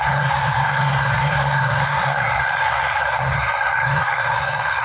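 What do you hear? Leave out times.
Ford farm tractor's diesel engine running steadily under load as it pulls a disc harrow through a ploughed field, a continuous low drone.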